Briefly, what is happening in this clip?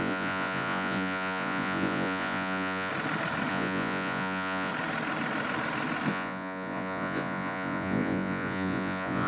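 John Deere 6215R tractor's diesel engine running steadily, with a steady high whine over the engine note.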